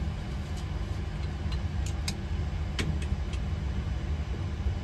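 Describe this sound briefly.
Steady low rumble of a Boeing 737-800 on the ground, heard from inside the cockpit, with a few faint clicks.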